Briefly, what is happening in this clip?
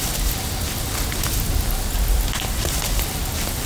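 A broom whacking rugs hung on a clothesline.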